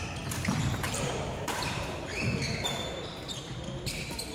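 Badminton rally: several sharp racket strikes on the shuttlecock about a second apart, with short high squeaks of court shoes on the wooden sports-hall floor.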